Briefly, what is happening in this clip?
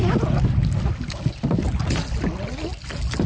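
Wind buffeting the microphone over the rush of the sea around a small outrigger boat, with scattered knocks and clicks as fishing gear is handled on board.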